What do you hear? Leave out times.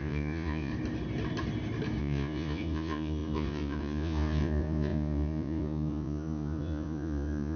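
A steady low rumble with a constant hum runs throughout, with scattered light clicks and clinks of kitchen utensils.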